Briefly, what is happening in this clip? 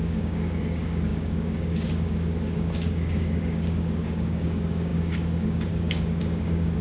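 Steady low hum of indoor background noise, with scattered faint light clicks and taps.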